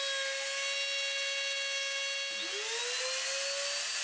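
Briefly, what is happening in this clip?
Laminate trimmer (compact router) running at full speed with a steady high whine while routing the wooden headstock outline along a template.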